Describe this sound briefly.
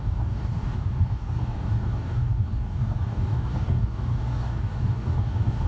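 Steady road noise inside a moving car's cabin: a low rumble of engine and tyres on wet pavement, with a hiss of tyre spray above it.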